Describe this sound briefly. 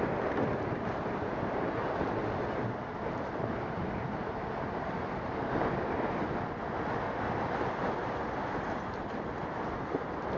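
Steady wind rushing over the microphone of a camera on a moving bicycle.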